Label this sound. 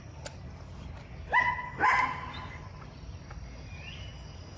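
dog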